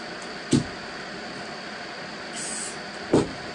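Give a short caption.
Aerosol spray-paint can sprayed into a cup in two short hissing bursts, with a few sharp knocks of handling.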